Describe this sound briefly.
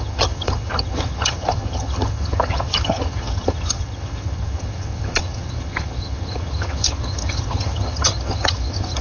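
Close-up eating sounds: wet chewing and smacking on braised pork leg, with many sharp clicks.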